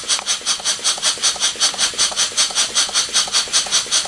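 Small single-cylinder vertical marine steam engine with a 2-inch bore and 2.5-inch stroke, running on compressed air: a steady, even rhythm of hissing exhaust puffs, about five a second.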